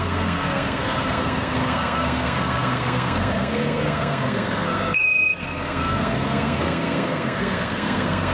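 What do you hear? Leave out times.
Taylor TXLC975 loaded-container handler's diesel engine running steadily under way.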